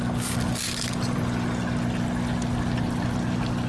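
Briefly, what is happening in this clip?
Steady hum of aquarium equipment with trickling, bubbling water from the tank, holding a few fixed low tones throughout.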